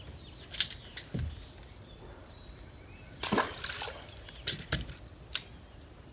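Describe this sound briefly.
Knocks and clunks on a bass boat deck as a caught crappie and tackle are handled.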